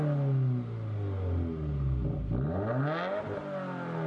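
2018 Subaru WRX's turbocharged 2.0-litre flat-four revved with the car standing still, through a MagnaFlow axle-back exhaust with the mufflers deleted. The revs drop away from one blip, then climb again about two and a half seconds in to a peak and fall back.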